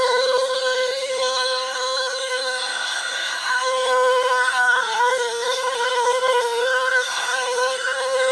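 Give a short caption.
Makita router spindle on a homemade CNC machine, running at high speed as its bit cuts a letter out of a wooden board. The motor gives a steady high whine whose pitch dips and rises slightly as the cutting load changes, over a rasping cutting noise.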